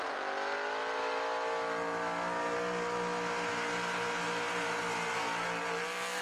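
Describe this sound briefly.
LS1 5.7-litre V8 in a VP Commodore doing a burnout: the engine is held at high revs, dropping and surging again over and over, with the hiss and squeal of spinning rear tyres.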